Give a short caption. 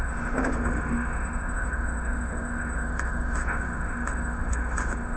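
Small plastic toy parts and packaging being handled.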